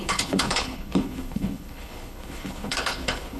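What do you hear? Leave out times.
Small ratchet wrench with a socket clicking in a few short runs as a bolt is turned by hand, with light metal knocks of the tool.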